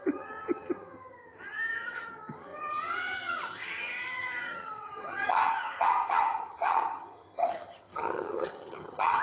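Two cats caterwauling in a standoff: long, wavering, drawn-out yowls that rise and fall. From about five and a half seconds in these give way to a run of short, loud, sharp calls, about two a second.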